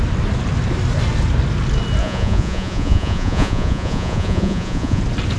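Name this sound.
market ambience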